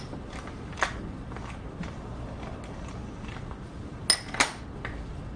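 A few sharp metallic clicks and ticks as a masonry drill bit is fitted into a keyed drill chuck and the chuck key is engaged, the drill itself not running. The loudest two clicks come close together about four seconds in.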